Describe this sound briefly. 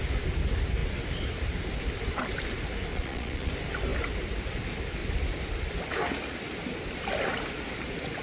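Shallow stream water sloshing and splashing as someone wades through it, over steady flowing water. A few short, sharp splashes stand out.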